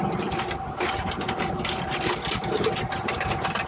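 Irregular light clicks and rattles over a faint steady hum inside a semi-truck cab.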